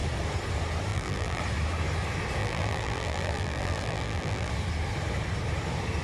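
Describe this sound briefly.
A freight train of open-top wagons rolling past on the rails, with a loud, steady rumble of wheels on track.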